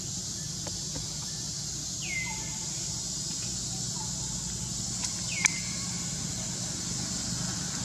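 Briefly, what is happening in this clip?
Outdoor ambience.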